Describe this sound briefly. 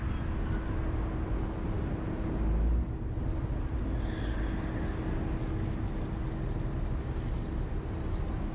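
Car driving along city streets: steady road and tyre noise with a low rumble and a constant low hum.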